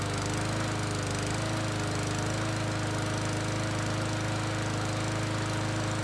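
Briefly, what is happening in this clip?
MTD Yard Machines 20-inch push mower's four-stroke engine starting up after priming.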